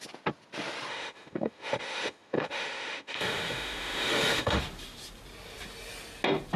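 A cordless drill-driver runs in three short bursts, driving screws into MDF, with a few sharp clicks before them. From about three seconds in, a wooden straightedge rubs and slides across the MDF boards, with a few knocks as it is set down and moved.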